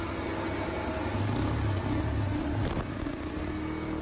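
Yamaha TT-R 230's single-cylinder four-stroke engine running steadily on a chassis dynamometer, with its rear wheel on the dyno roller.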